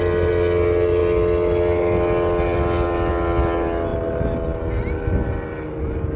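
MotoGP racing motorcycle engines running at a steady high pitch, a drawn-out engine note that begins to fall in pitch and fade about halfway through.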